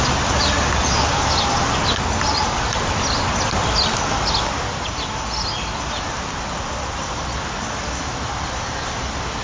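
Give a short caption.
Birds chirping.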